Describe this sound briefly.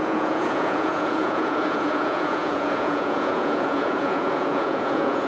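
Moscow metro 81-717/714 'Nomernoy' train running through a tunnel, heard inside the car: a loud, steady rush and rumble of wheels on rail and tunnel air.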